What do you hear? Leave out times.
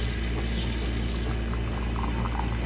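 A small electric machine hums steadily.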